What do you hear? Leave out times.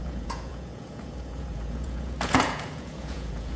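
Kitchenware being handled: four short knocks and clinks.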